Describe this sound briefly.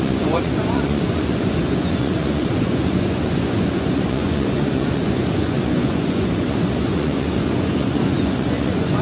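Steady, even rush of flowing river water, with no breaks or strikes.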